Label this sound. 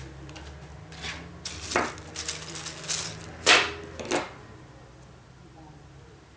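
metal parts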